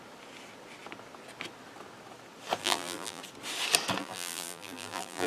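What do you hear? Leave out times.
Hands pressing and smoothing a layered paper card front onto its card base.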